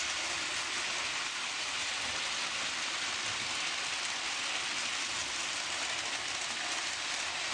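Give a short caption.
Lionel O-gauge model trains running on three-rail track, a steady rolling whir of motors and metal wheels that stays even throughout.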